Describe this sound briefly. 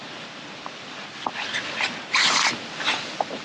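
Rustling and scraping of waterproof clothing and fishing tackle close to the microphone as the angler plays a fish and reaches for the landing net.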